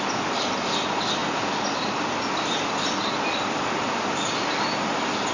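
Barn swallow nestlings about a week old giving faint, short, high begging chirps while a parent feeds them at the nest, over a steady background hiss. The chirps come thickly at first and then more sparsely.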